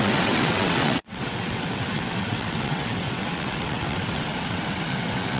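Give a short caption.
Muddy flash-flood water rushing in a steady, loud torrent.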